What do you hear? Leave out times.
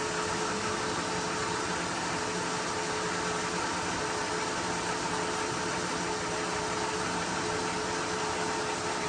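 1963 Chevrolet 194 cu in (3.2 L) straight-six running at a steady warm idle, about 667 rpm, on its points ignition. A steady hum sits over the engine noise.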